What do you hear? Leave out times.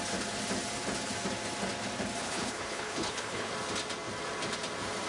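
Ajuria threshing machine running under a belt drive from a Fordson Major tractor, threshing the straw being fed into it: a loud, steady mechanical clatter and whir with several steady humming tones.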